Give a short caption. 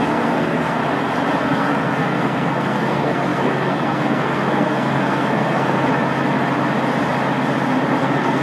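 Inside a KiHa 47 diesel railcar, its original DMF15HSA diesel engine running.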